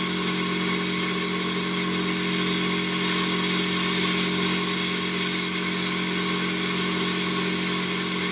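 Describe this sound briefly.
Ideal Praktik 40 plasma cutter cutting 20 mm black-steel flat bar at 35 amps.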